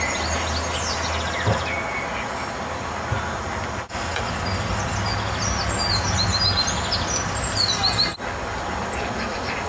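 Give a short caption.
Small birds chirping and calling in short, repeated notes over a steady outdoor background noise.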